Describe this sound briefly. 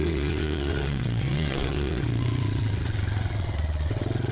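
Pit bike's small single-cylinder engine running as it is ridden along a dirt trail, its pitch rising and falling repeatedly with the throttle.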